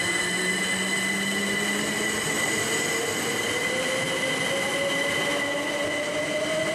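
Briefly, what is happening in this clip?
Southeastern Class 377 Electrostar electric multiple unit accelerating away, its traction motors giving a whine that rises steadily in pitch as it gathers speed, over a steady high-pitched whine.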